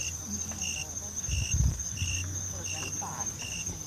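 Dusk insect chorus: a steady high-pitched buzz, with a second, lower call pulsing about one and a half times a second, over a low rumble.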